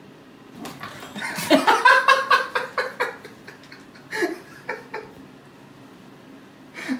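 A person laughing: a quick run of short laughs about two seconds in, then a couple of brief chuckles.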